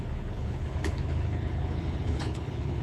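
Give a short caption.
Interior of a double-decker bus under way: the diesel engine and drivetrain give a steady low drone, mixed with road noise and scattered short clicks and rattles from the fittings.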